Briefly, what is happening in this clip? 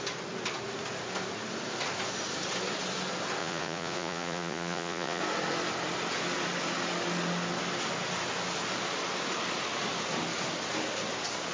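Rain and road traffic on a wet city street.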